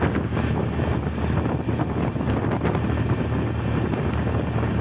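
Auto-rickshaw running along the road: a loud, steady low engine drone with rattle, road noise and wind on the microphone.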